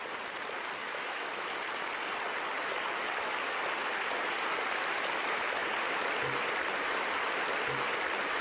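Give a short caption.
Large audience giving a long ovation.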